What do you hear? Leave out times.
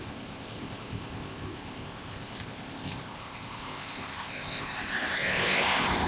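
A swollen, muddy mountain river rushing over rocks.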